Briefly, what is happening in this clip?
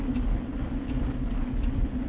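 Steady low rumble of riding outdoors.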